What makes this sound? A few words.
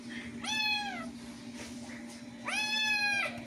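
kitten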